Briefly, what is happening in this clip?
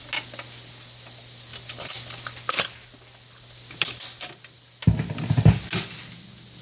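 Record changer of a 1966 Penncrest console stereo cycling to play a 45. Its mechanism gives a run of sharp clicks and clacks as it works, over a low steady hum.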